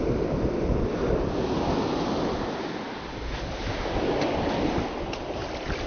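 Surf washing up the beach: a wave's foam sweeps in around the feet and drains back over the sand, a steady rush of noise that eases briefly about halfway through.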